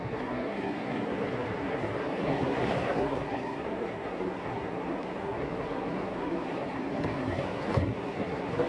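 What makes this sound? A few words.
river rapids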